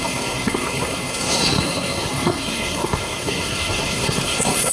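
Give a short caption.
Bicycle riding noise picked up by a handlebar-mounted action cam at fast-forward speed: a dense run of small rattling clicks from the bike over steady wind and tyre noise.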